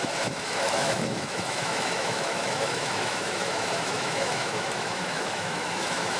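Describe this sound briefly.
Storm wind and heavy surf breaking against a concrete sea wall: a steady rushing noise, with a faint steady hum running through it.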